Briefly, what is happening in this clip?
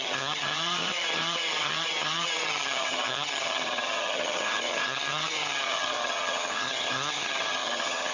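Echo CS-302 two-stroke chainsaw running, revved up and down over and over.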